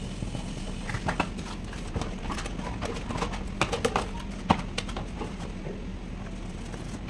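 A Lasko fan's plastic blade assembly being handled and wiped with a damp cloth: cloth rubbing on plastic with irregular light clicks and knocks, most of them in the middle few seconds.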